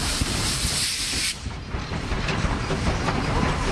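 Steam locomotive hissing steam, the hiss cutting off suddenly about one and a half seconds in, over the steady low rumble of the train on the rails.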